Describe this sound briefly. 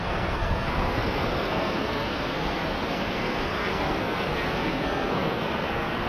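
Waves breaking and shallow surf washing in and out, a steady rushing noise with no pauses.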